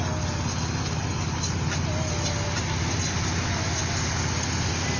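Steady low rumble of a slowly moving vehicle, heard from on board, with faint clicks scattered through it.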